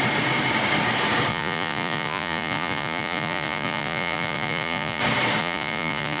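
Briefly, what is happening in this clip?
Sardines in a thick tomato-chilli sauce bubbling and sizzling in a wok at a full boil: a steady hiss with dense crackling.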